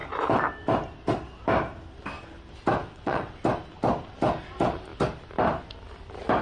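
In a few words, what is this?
knocking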